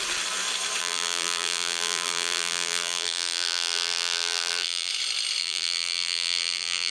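Angle grinder with a thin cut-off disc cutting through an old steel railroad spike: a steady, high grinding whine that changes in tone twice along the way and cuts off abruptly near the end.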